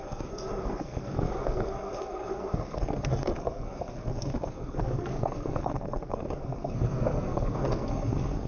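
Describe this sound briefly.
Mountain bike riding over a rough dirt singletrack: steady rumble of the tyres and frame, with scattered knocks and rattles from bumps, as heard through a camera mounted on the bike.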